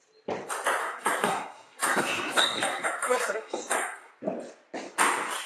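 Table tennis rally: the ball clicking off the bats and bouncing on the table in quick succession for about five seconds, then stopping as the point ends.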